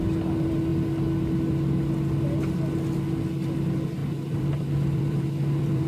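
Steady drone of a Boeing 737-700's CFM56-7B jet engines at low taxi power, heard inside the cabin over the wing. Two constant hum tones sit in the drone, the lower one strengthening about a second in.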